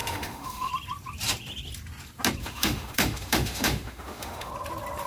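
A hammer striking the bamboo slats of a pen fence, a series of sharp knocks starting about a second in. A bird chirps at the start, before the knocking.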